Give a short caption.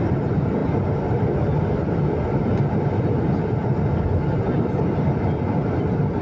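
Steady engine and road noise from inside a moving bus.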